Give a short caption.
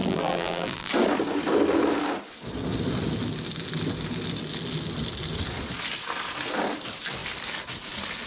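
A water spray rushing and splashing against a farm crop sprayer as it is rinsed off.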